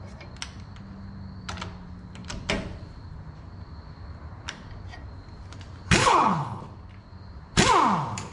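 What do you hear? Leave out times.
Impact wrench driving the screw of a ball joint press in five short hammering bursts, each opening with a falling whine as the tool loads up, pushing a worn upper ball joint out of the steering knuckle. Light metal clicks come first as the press is set.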